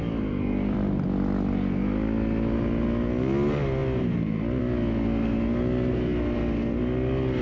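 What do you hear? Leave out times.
Snowmobile engine running steadily under load. Its pitch dips and climbs back briefly a few times as the throttle changes.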